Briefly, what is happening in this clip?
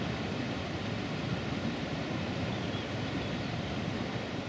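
The Vadu Crișului waterfall: a steady, even rush of falling water.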